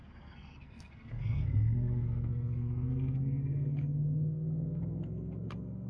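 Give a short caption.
A toy RC monster truck's brushed electric motor and gears whine as it drives up close.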